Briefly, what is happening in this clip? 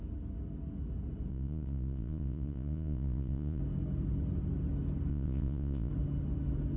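Cabin noise of a Boeing 737-700 taxiing, heard from a seat beside the wing: the CFM56-7B jet engines hum steadily with a few low tones over a low rumble from the rolling wheels.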